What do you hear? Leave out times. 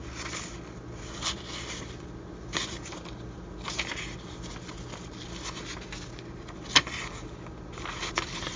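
Old paper documents over a century old rustling and crinkling as hands pick them up, turn them over and sort through the pile: irregular crisp crackles with short quiet gaps between.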